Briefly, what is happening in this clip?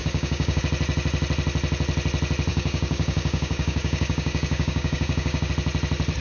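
1954 Matchless G3/LS 350 cc single-cylinder four-stroke engine idling with an even, steady beat of exhaust pulses, running for the first time since being rebuilt after 30 years in pieces.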